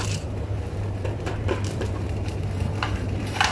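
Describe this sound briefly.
Scattered light clicks and crackles from an aluminium-foil pouch of water heating over burning camphor, a few at a time, over a steady low hum.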